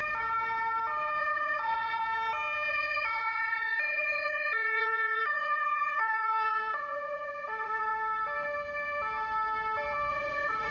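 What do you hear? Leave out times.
Road traffic noise.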